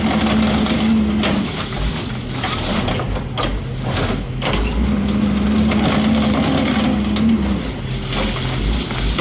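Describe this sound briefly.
Doosan DX140 wheeled excavator working a hydraulic concrete crusher jaw through reinforced-concrete rubble: irregular cracking and crunching of concrete breaking off the rebar, over the diesel engine, whose note rises and falls several times as the hydraulics take up load. The crushing strips the concrete from the steel so the rebar comes out clean for scrap.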